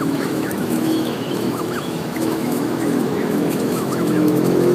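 Canada geese and their goslings calling softly: a scatter of short rising chirps over a low, steady murmur.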